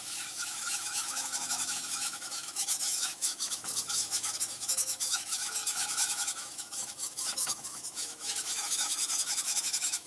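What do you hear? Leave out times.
Wire whisk scraping and stirring around a nonstick pan as a butter-and-flour roux sizzles.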